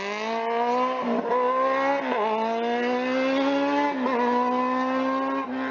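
High-revving engine accelerating hard through the gears: its pitch climbs, dips briefly at each of three upshifts, and cuts off suddenly near the end.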